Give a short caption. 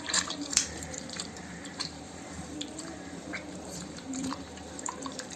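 Wet squelching and small splashes and drips as tomatoes are squeezed and mashed by hand into tamarind water in a steel bowl.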